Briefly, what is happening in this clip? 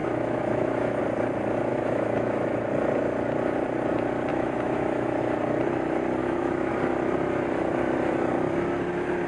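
ATV engine running steadily at an even pitch, heard from on board the machine as it rides a rocky dirt trail.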